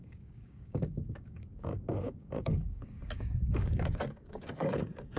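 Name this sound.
kayak hull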